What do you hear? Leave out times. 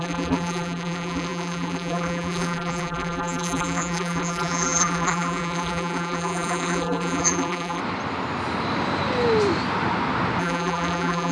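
Steady background noise.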